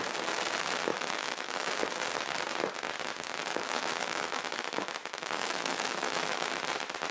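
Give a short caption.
Weco Voodoo Star 500 g consumer fireworks battery firing.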